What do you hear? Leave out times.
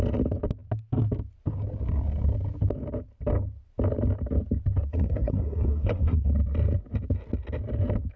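Muffled low rumble with many knocks from an underwater camera's waterproof housing being moved and jostled in the river.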